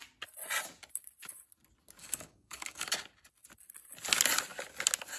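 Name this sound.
treat bag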